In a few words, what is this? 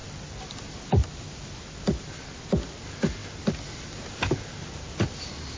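table tapping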